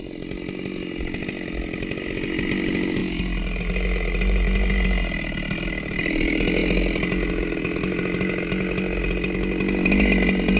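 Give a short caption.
Stihl 064 two-stroke chainsaw idling.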